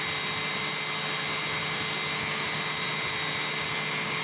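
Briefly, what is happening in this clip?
Steady machinery noise: an even hiss with several high-pitched whining tones and a low hum running over it, keeping a constant level.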